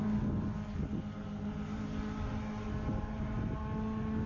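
A steady engine drone holding one pitch, with wind rumbling on the microphone.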